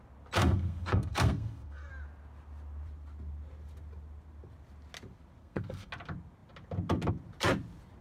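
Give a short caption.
Sharp plastic-and-wood knocks and clunks as a plastic cone is pressed and shifted against a wooden post while being fastened to it, in several clusters.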